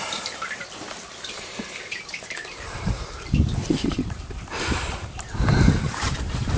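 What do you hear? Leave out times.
Water dripping and trickling at the edge of the lake ice.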